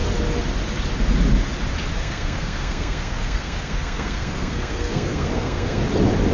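Steady rain falling on the ground and roofs, with a low rumble of thunder under it.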